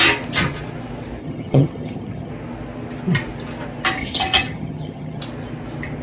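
Cutlery clinking and scraping against a plate in a few short, separate strokes, two near the start, one about one and a half seconds in and a small cluster past the middle, while food is eaten.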